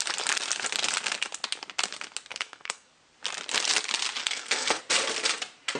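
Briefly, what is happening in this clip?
Clear plastic bags crinkling as plastic model-kit runners are handled inside them, in irregular spells broken by a few brief pauses.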